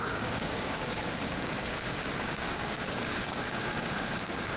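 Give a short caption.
Blower fan of an inflatable polar bear lawn decoration running steadily, a constant hiss with a faint hum, while it inflates the bear. Scattered light ticks sound over it.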